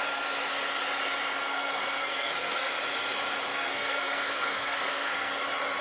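Craft heat tool running, blowing hot air onto card: a steady, even fan whir with a faint low hum under it.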